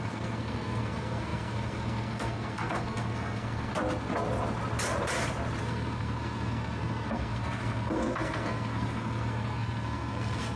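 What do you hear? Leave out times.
Rear-loader garbage truck idling steadily while wooden boards are thrown into its steel hopper, clattering and banging at irregular moments.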